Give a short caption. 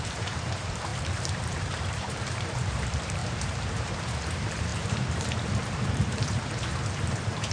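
Steady rain falling, with many individual drops splashing onto a wet hard surface and a steady low rumble underneath.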